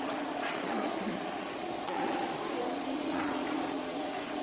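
Factory machinery running: a steady hum over a noisy background, with a few sharp knocks or clacks, the loudest about two seconds in.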